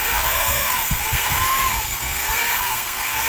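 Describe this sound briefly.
Electric drill with a mixing paddle stirring a bucket of thick homemade liquid soap.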